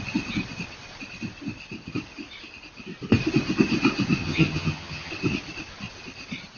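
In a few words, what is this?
pencil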